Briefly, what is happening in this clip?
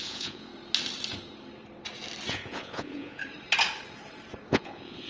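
Irregular sharp clicks and short crackling bursts as stainless steel square railing pipe is tack-welded at its joints.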